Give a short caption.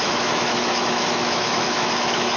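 12-inch Atlas/Craftsman metal lathe running steadily while its tool cuts a 3-degree taper along aluminum bar stock. It makes an even hum with a few held tones over a hiss.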